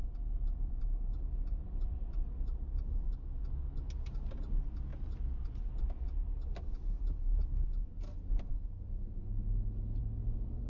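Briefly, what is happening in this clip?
Car being driven, heard from inside the cabin: a steady low engine and road rumble.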